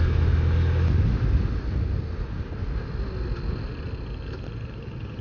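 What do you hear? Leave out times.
Motorcycle engine running while riding, with wind rushing over the microphone.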